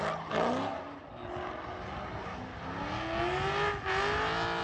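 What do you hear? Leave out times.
Chevrolet SS's 6.2-litre LS3 V8 revving hard in repeated swells.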